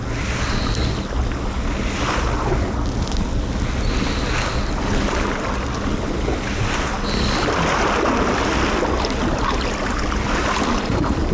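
Wind buffeting the microphone in a steady low rumble, with small waves lapping and washing against the rocks of a breakwater. The wash swells up around the middle of the stretch.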